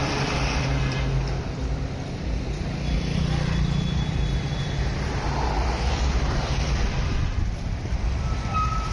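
Road traffic noise: motor vehicle engines running and passing in a steady low rumble, with a brief high tone about eight and a half seconds in.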